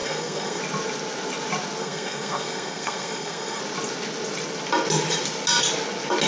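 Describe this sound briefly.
Metal spoon clanking against a stainless steel saucepan while stirring.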